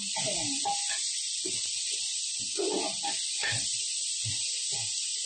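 Mutton pieces sizzling in hot desi ghee in an aluminium pressure cooker, a loud steady hiss, with a metal spoon clinking and scraping against the pot as the pieces are turned.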